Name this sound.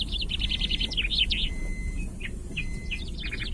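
bird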